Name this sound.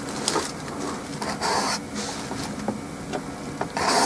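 paintbrush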